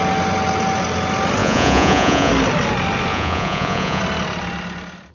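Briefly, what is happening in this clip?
JCB 3DX backhoe loader's diesel engine running.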